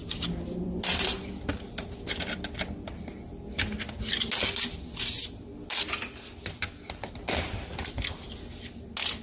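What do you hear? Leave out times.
Irregular metallic clicks and clinks of fuel injectors and their spring-steel retaining clips being pulled off a port-injection fuel rail and set down on a stainless steel workbench, with handling knocks of the rail itself.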